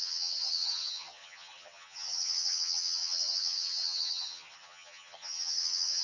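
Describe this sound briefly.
Crested jay (cililin) giving loud, rapid rolling rattle calls.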